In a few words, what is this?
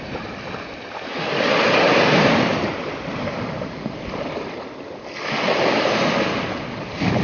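sea waves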